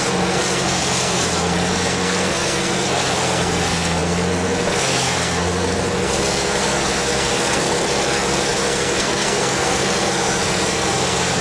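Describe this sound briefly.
Vermeer BC1000 brush chipper running at working speed and chipping branches: a loud, steady engine drone mixed with the noise of wood being cut and chips blasting out of the discharge chute.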